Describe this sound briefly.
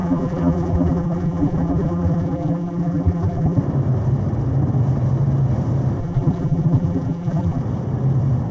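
Chevrolet Camaro ZL1 1LE's supercharged 6.2-litre V8, heard inside the cabin, pulling hard under full throttle with its note rising steadily to near the redline.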